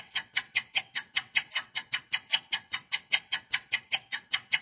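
Rapid, even mechanical ticking, about five sharp ticks a second, each one decaying quickly.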